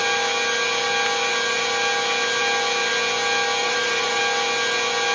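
Eurocopter EC135 helicopter's twin turbine engines and rotor drivetrain running at takeoff power in the climb, a steady hum with several constant higher whines, heard from inside the cockpit.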